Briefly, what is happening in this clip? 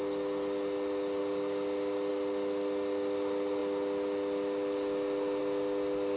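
Welding transformer humming steadily under load, a chord of several steady tones, as it drives heating current through a cable conductor.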